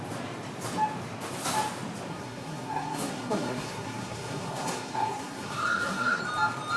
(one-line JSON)
{"title": "Bahnhofs-Bismarckviertel, Augsburg, Germany - Atmosphere in store", "date": "2012-11-07 15:43:00", "latitude": "48.37", "longitude": "10.89", "altitude": "501", "timezone": "Europe/Berlin"}